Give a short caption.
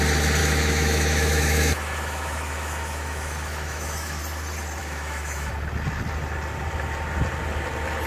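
Kioti compact tractor's diesel engine running steadily with its snowblower as the tractor drives toward the listener, growing louder.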